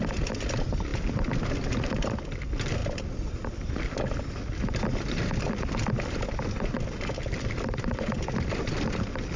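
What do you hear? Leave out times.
Cross-country mountain bike riding fast down a loose rocky trail: tyres crunching over gravel and stones, with frequent sharp clatters and knocks from the bike jolting over bumps. Wind buffets the microphone with a steady low rumble.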